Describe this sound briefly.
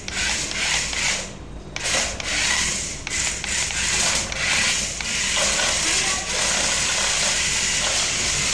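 Two toy remote-control stunt cars driving on a tiled floor: their small electric motors whir steadily and their wheels scrub on the tiles, cutting out briefly a few times when the cars stop.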